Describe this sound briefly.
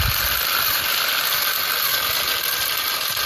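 Small geared electric drive motor of a remote-control model Swaraj 855 FE tractor, whirring steadily as it pulls a loaded trolley through sand. It cuts out briefly several times as it is driven forward and back.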